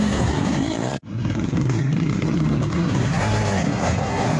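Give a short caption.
Off-road racing engines of sidecar motocross outfits, quads and motocross bikes revving hard on a dirt track, their pitch climbing and dropping with the throttle.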